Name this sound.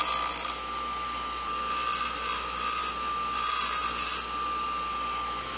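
bench grinder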